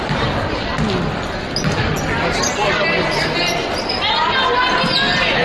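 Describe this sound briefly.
Basketball being dribbled on a hardwood gym floor, echoing in the hall, with voices of players and spectators calling out over it.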